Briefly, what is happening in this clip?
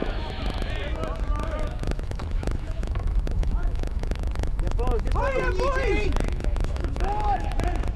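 Field hockey players shouting short calls across the pitch, with sharp cracks of sticks striking the ball scattered throughout.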